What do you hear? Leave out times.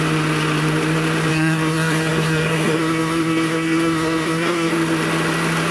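Usha mixer grinder motor running at full speed, grinding soaked dal with a little water into a smooth paste.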